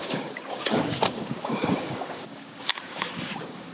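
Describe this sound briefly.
Wind on the microphone and water against a small fishing boat, with scattered sharp clicks and knocks.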